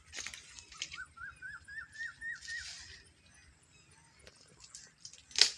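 A bird calling faintly: a run of about eight short rising whistled notes, a few a second, each a little higher than the last. A sharp click near the end is the loudest sound.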